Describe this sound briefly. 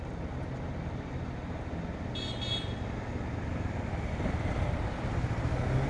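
Motorcycle engine running at road speed with wind and road noise.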